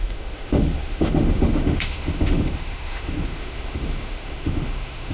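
Microfiber towel rubbing over a truck's freshly compounded clear coat in uneven strokes, with a sharp knock just after the start.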